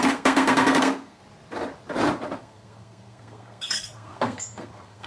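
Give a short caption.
Rapid hammering on the sheet-metal trunk lid of a 2013–2014 Nissan Sentra during dent repair: long runs of quick metal-on-metal blows, with a few single strikes and short runs between.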